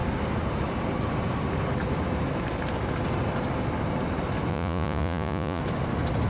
The sound of the impressive machinery that rotates and sweeps the wheel as it cuts it to coal seam.